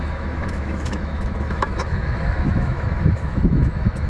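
Cooked lobster shell cracking and crackling as it is pulled apart by hand, with a few sharp snaps about two seconds in, over a steady low hum.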